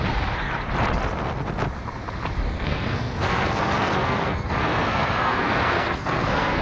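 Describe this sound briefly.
Wind buffeting the camera's microphone, mixed with the tyre rumble of a mountain bike riding fast down a dirt forest trail.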